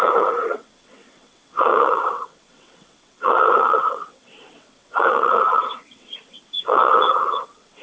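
A man breathing hard and audibly while holding the yoga plow pose, legs over his head and chin pressed to his chest: five noisy breaths, about one every second and a half.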